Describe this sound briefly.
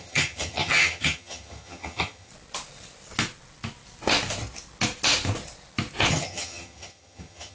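Kitchen knife chopping a bar of dark chocolate on a wooden cutting board: irregular sharp knocks of the blade cutting through onto the board. They come in two flurries with a sparser stretch between.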